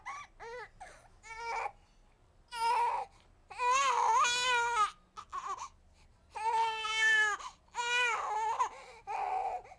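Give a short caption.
A two-month-old baby crying in repeated bursts, each cry a short wail that rises and falls in pitch, with brief pauses for breath between them.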